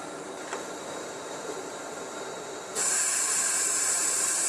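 HFT-1300 semi-automatic roll cutting machine running with a steady mechanical noise; about three seconds in, a much louder, steady high-pitched hiss sets in suddenly and holds.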